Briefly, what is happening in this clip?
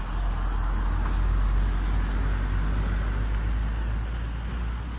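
Tram passing on its rails.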